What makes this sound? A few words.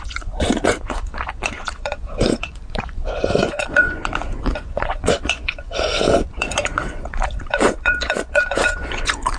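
chewing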